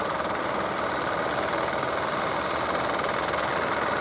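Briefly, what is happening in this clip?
Fishing boat engine running steadily at a constant speed.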